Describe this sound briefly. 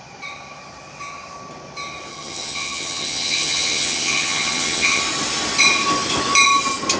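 Metra bilevel commuter train pulling into the station, rising in loudness as it comes alongside.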